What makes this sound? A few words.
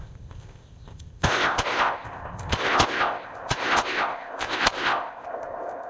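pistol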